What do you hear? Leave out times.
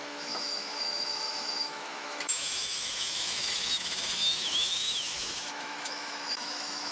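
Makita circular saw running with a high whine.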